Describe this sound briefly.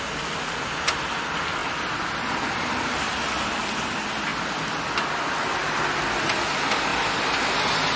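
Outdoor street ambience.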